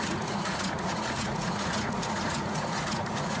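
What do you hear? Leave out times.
Heidelberg GTO 46 sheet-fed offset press running at speed: a steady, rapid, even clatter of clicks over a constant high hum.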